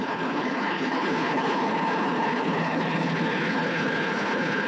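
IKOHS Netbot S15 robot vacuum running on a wooden floor: a steady hum of its suction fan with a high whine. Near the end the whine slides down in pitch and the sound drops.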